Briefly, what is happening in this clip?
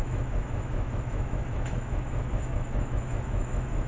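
A steady low rumble throughout.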